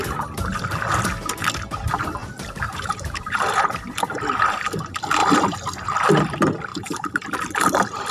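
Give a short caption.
Sea water sloshing and trickling against the side of a small outrigger boat as a fishing handline is hauled in by hand over the gunwale.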